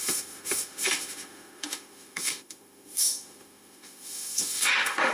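Light clicks, taps and scrapes of a plastic card worked across a screen protector film on a touchscreen, and of the film being lifted back off the glass. There is a sharper click about three seconds in and a longer swelling rub near the end.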